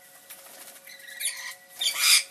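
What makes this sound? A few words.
lorikeet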